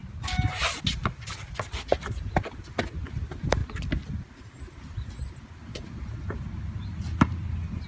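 A basketball bouncing on an outdoor court: one sharp bounce at the start, then scattered lighter knocks at uneven intervals, over a low rumble of wind.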